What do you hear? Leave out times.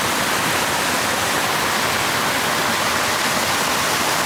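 Water pouring from a wooden flume onto a mill's water wheel, a steady, even rush.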